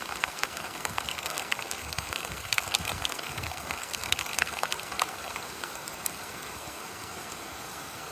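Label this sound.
rain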